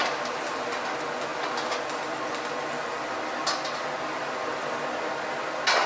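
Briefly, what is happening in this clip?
Metal utensils clanking against a wok as bean sprouts and carrot are blanched, over the steady rush of a commercial gas wok range. A handful of sharp clanks stand out.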